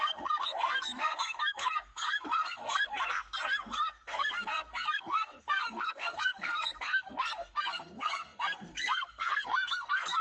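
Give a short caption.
Several dogs barking and yapping rapidly without a break, baying a cornered tegu lizard.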